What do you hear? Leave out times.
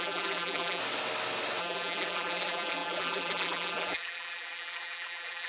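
Die grinder running at high speed, its stone grinding the steel wheel of a running roller mill to true it: a steady high whine over a grinding hiss.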